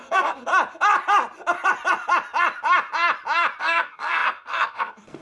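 A man laughing hard: a long unbroken run of high-pitched "ha" pulses, about three a second, each rising and falling in pitch, stopping about four and a half seconds in.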